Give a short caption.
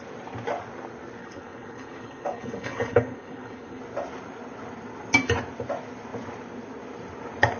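A spoon knocking and scraping against a pot as cabbage and bok choy are stirred and tossed, in scattered clinks.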